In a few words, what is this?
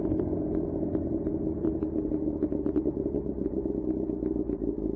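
motorcycle engine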